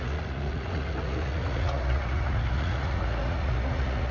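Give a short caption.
Diesel engine of a small Mitsubishi crawler bulldozer running under load as its blade pushes a pile of soil.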